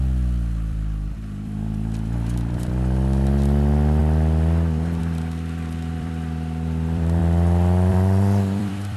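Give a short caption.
Mitsubishi Colt CZT's turbocharged 1.5-litre four-cylinder, heard at the exhaust, pulling up through the revs several times, each time falling away again.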